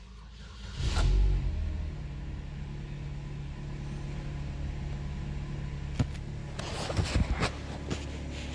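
2009 Chevy Cobalt's 2.2-litre four-cylinder engine starting about half a second in, flaring up briefly, then settling into a steady idle. A few sharp clicks and knocks sound over the idle near the end.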